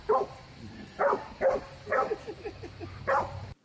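A dog barking in five loud, short barks spaced unevenly, as it plays at the spray from a garden hose. The barking cuts off suddenly near the end.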